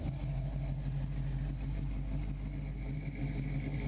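Exhaust of a 1979 Pontiac Firebird Trans Am's 6.6-litre V8 at a steady, smooth idle, heard from behind the car. The engine is freshly built and not yet fully broken in.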